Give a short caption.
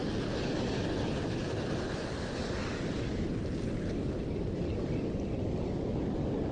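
Ocean surf washing in and breaking close by in a steady, loud rush, with wind on the microphone.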